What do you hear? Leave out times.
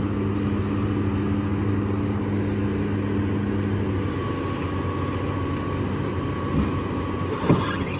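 SANY crawler excavator's diesel engine running under load as the machine works its boom and tracks, the engine note stepping up and down several times.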